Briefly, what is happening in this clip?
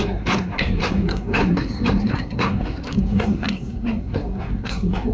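A person biting and chewing crispy fried chicken thigh close to the microphone, the crust crunching in many quick crackles.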